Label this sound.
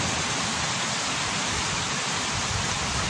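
rain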